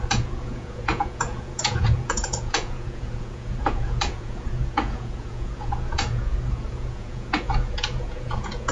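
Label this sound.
mouse and keyboard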